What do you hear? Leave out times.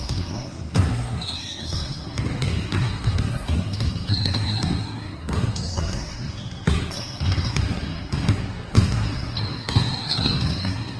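Several basketballs being dribbled and bouncing on a sports-hall floor at once, a dense, irregular patter of overlapping thuds. Short high squeaks of sneakers on the floor are mixed in.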